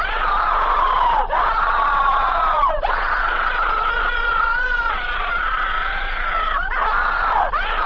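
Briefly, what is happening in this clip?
Loud, unbroken screaming.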